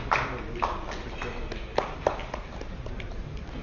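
A few people clapping sparsely and irregularly, the loudest claps about two seconds in, over the low hum of a conference hall.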